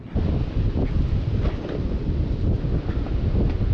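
Wind buffeting the microphone: a loud, rough low rumble that sets in just after the start and carries on throughout.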